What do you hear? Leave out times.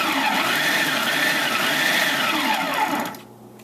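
Hamilton Beach food processor motor running, its blade chopping canned corned beef. It runs in two pulses.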